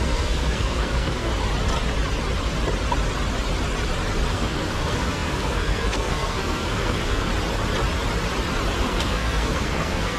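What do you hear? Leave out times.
Heavy rain falling on an umbrella, with a rain-swollen stream rushing alongside. A steady, even hiss over a low rumble.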